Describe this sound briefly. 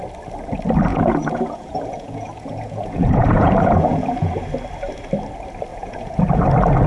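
Scuba regulator exhaust bubbles heard underwater.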